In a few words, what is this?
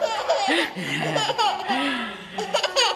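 child laughter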